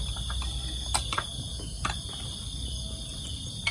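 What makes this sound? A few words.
insects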